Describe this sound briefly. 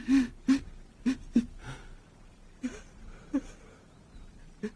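A young man sobbing hard.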